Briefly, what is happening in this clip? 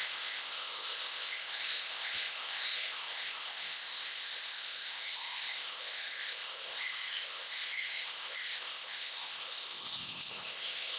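Handheld angle grinder with a red abrasive wheel working a steel knife blade: a loud, steady, harsh grinding.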